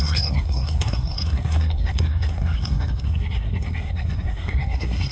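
French bulldog panting close by, over a steady low rumble.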